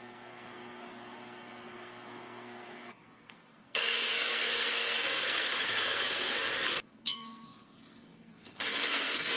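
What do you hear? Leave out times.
Wire whisk stirring thick kabocha squash batter in a glass bowl.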